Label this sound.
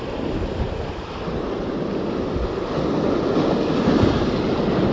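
ocean surf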